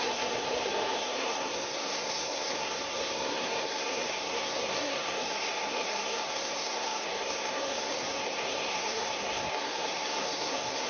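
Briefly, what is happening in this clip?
Belt grinder with a wide abrasive belt running steadily while a steel horseshoe is pressed against it and ground, a constant whine over the hiss of the grinding.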